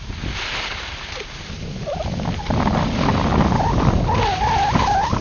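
Wind buffeting the microphone and skis scraping over snow, growing louder about one and a half seconds in. Over this comes a high, wavering, voice-like tone that warbles up and down several times a second, loudest in the last couple of seconds.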